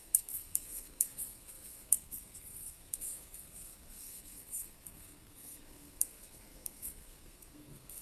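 Knitting needles clicking and tapping as stitches are worked, a faint, irregular series of light clicks.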